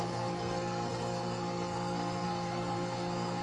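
KitchenAid countertop blender motor running steadily at an even pitch, blending a jar of liquid crepe batter.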